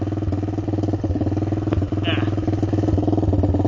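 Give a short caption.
Lifan 163FML 200cc single-cylinder four-stroke minibike engine idling steadily with an even, fast firing beat. It keeps running while the switch that should shut it off is flipped: the switch won't kill it.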